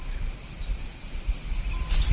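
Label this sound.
rain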